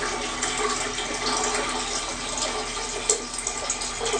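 Water pouring steadily from a plastic filter pitcher into a ceramic pot of herbs, filling it.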